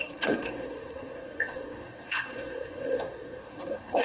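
Four sharp clicks and taps of small hand tools being handled and set down on a workbench, the first the loudest, over a faint steady hum.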